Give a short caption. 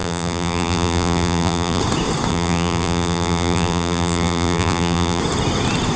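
A chorus of crickets and other insects trilling steadily.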